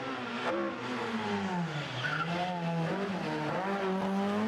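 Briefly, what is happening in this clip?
Rally car engines revving hard, their pitch climbing and falling again and again through gear changes, as several cars pass one after another.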